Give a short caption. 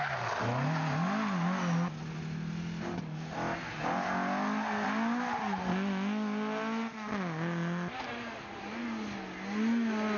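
Rally cars' engines revving hard through a tight bend, one car after another. The pitch drops sharply on braking and downshifts and climbs again on acceleration.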